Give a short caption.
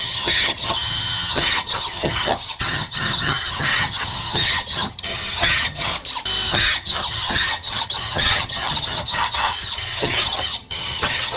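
Cordless drill with a 3/16-inch bit drilling screw holes through the van's metal rear-door panel, in a series of short runs that start and stop again and again.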